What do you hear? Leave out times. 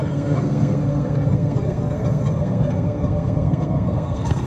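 Steady engine hum and road noise of a moving auto-rickshaw, heard from on board.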